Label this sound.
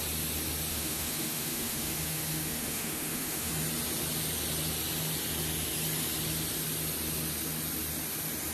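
spray gun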